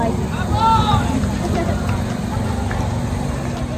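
Outdoor ballfield ambience: distant, indistinct voices over a steady low rumble, with a short high-pitched call about a second in.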